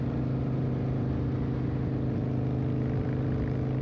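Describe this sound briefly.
Cruiser motorcycle engine running steadily at highway speed, mixed with wind and road noise.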